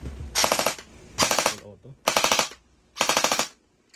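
MP5-style electric gel blaster with metal gears and a metal piston firing four short full-auto bursts, each a fast rattle of about half a second. It is being test-fired with a stiffer M90 upgrade spring.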